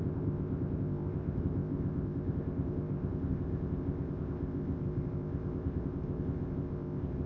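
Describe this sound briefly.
Steady cabin noise inside a Boeing 737-900ER in flight: the drone of its CFM56-7B turbofan engines and rushing airflow, with a strong, even low hum and no changes.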